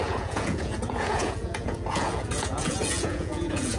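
A knife working through a large tuna on a wooden chopping block: short scrapes and taps of the blade as the flesh is cut and the chunk is shifted on the block. Voices can be heard with it.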